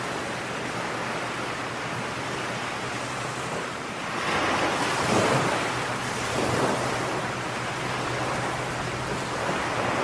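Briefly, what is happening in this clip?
Ocean surf washing onto a shore: a continuous rushing hiss with several louder waves breaking and receding.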